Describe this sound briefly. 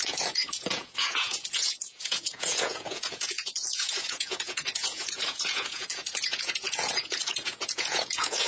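Close-up eating sounds from two people: slurping corn soup off spoons, with chewing and lip smacking, a dense run of wet mouth clicks.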